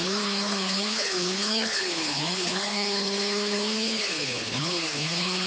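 Chainsaw running at high revs while cutting up a felled tree trunk, its pitch held steady and then dipping sharply and climbing back a few times as the throttle is eased and opened again.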